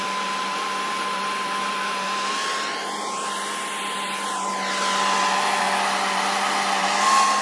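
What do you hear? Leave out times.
Diesel engines of a JCB 3DX backhoe loader at work and a tractor standing by, running steadily with a steady whine over the engine note.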